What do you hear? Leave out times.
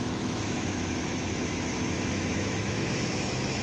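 Diesel engine of a crawler bulldozer running steadily under load while it tows a stuck pickup with a broken driveline out of deep mud.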